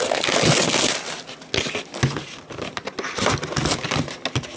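Plastic wrapping crinkling and rustling as a trading-card box is handled by hand, loudest in the first second, followed by scattered light taps and a low knock about two seconds in.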